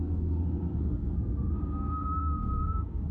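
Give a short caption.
Road noise inside a moving car on a highway: a steady low rumble of tyres and engine.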